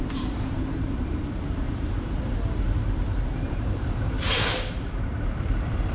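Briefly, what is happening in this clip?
City street traffic heard from a moving electric scooter: a steady low rumble of road and wind noise.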